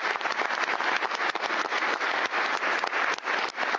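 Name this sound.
applause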